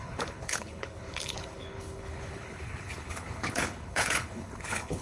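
Scattered sharp clicks and knocks at irregular intervals, the loudest about a second in and about four seconds in, over a low background hum.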